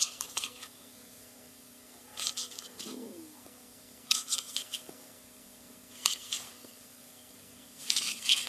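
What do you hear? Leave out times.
Small workshop handling noises as oil is drawn off the top of a motorcycle piston.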